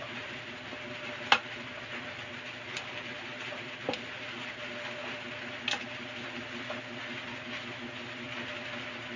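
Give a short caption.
Steady hiss of rain.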